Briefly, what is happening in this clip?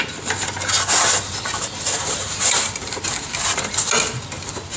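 Light clicks and scrapes of metal and plastic parts being handled as a Briggs and Stratton carburetor is fitted back onto the engine and its front bolt is started.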